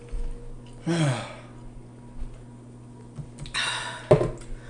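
A person sighs about a second in, the voice falling in pitch, then gives a second, louder breathy exhale near the end, followed at once by a short sharp knock.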